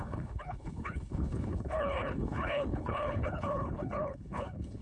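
A pack of beagles baying while they run a rabbit. Short high calls come one after another, about two a second, with several voices overlapping.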